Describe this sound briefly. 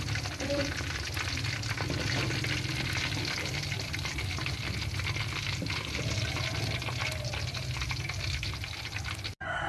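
Hot oil sizzling as noodle-wrapped pork balls deep-fry in a wok.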